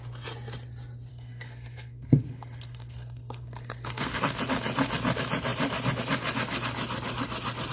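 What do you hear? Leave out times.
80-grit sandpaper on a hand Durablock sanding block rubbed back and forth over an aluminum trim molding, block-sanding it to find the high and low spots.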